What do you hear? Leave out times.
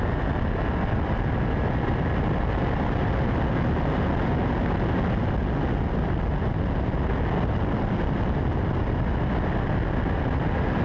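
Caterham R500 lightweight sports car running at speed: its engine under a loud, steady rush of wind and road noise.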